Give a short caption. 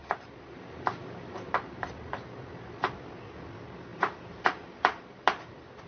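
Chef's knife chopping tomatoes on a wooden cutting board: sharp knocks of the blade on the wood, coming in quick runs of three to six strokes with short pauses between.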